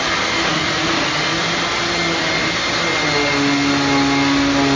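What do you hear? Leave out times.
Hyla water-filter canister vacuum cleaner running steadily as its floor nozzle is drawn over foam nap mats.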